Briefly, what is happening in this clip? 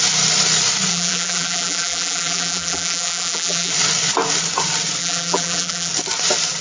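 Mushroom pieces sizzling in butter in a nonstick kadhai while a spatula stirs and scoops them out, with scattered light taps and scrapes of the spatula against the pan.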